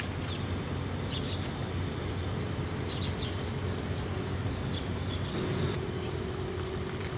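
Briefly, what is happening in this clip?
Outdoor ambience.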